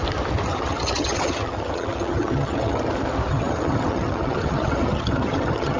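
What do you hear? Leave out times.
Wind and riding noise on a phone microphone while cycling.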